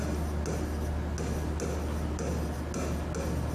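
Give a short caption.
Pen writing on a board.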